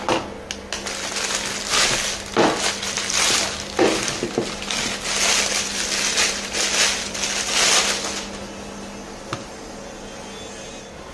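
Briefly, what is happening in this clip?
Clear plastic wrapping crinkling and rustling as a folded tripod is handled and pulled out of it, with several sharp knocks of the tripod against the table.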